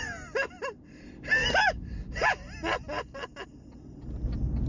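A person laughing hard in a run of short, gasping, high-pitched bursts that fall in pitch, easing off into a lull about three and a half seconds in.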